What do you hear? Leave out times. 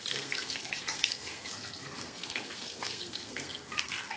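Batter-coated potato fritters (aloo bhajiye) sizzling and crackling in hot oil in a kadai.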